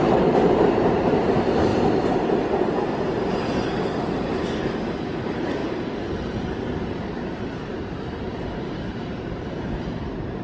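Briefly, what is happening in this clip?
R160 subway train accelerating out of the station. Its traction motors whine in rising tones as it gets moving.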